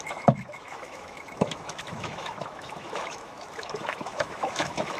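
River water splashing and gurgling against the bow of a moving canoe, with many small splashes. There is a sharp knock about half a second in and another at about 1.6 seconds.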